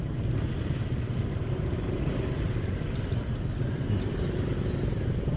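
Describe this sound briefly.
Low, steady rumble of a Honda Vario 125 scooter engine and the surrounding stop-and-go traffic while crawling through a jam.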